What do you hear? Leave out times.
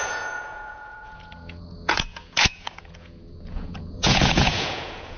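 FN SCAR 16S short-barrelled 5.56 rifle firing at steel targets.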